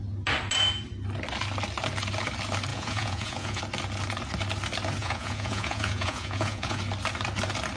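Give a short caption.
A balloon whisk beating a thin, runny egg-and-oil batter in a bowl.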